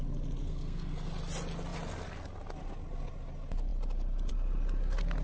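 Car engine running with a low, steady rumble that gets louder near the middle, over scattered crackles and snaps of food and a plastic sushi tray crushed under a tyre.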